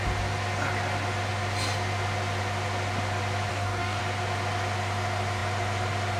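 Steady hum and whir of a dual-Xeon file server running with its fan assembly and top cover off, its hard drives spinning while the motherboard goes through its power-on self-test.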